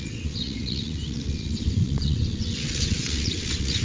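Wind rumbling on the microphone, with small birds chirping over it again and again in short, high, falling notes.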